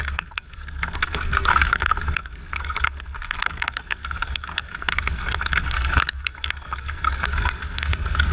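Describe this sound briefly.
Riding in the rain: wind rushing and buffeting over the camera microphone of a moving motorcycle with a steady low rumble, and many small ticks of raindrops hitting the camera.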